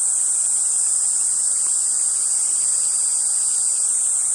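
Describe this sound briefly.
Cicadas singing in a steady high-pitched chorus, the pitch stepping slightly a few times.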